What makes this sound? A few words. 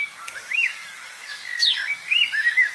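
birds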